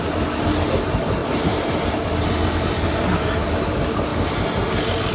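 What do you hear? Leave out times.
Tiara 2700 Open's engine running steadily at trolling speed, a constant low hum.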